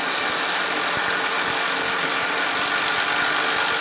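Two 12-volt cordless impact drivers, a brushed Makita DT03 and a brushless DeWalt Xtreme, hammering together as they drive 3-inch deck screws into wood. They make a loud, dense, rapid rattle of impacts that stops abruptly near the end.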